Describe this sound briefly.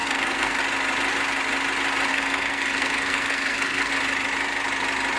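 The Gazelle Next's 2.8-litre four-cylinder 16-valve diesel engine idling steadily.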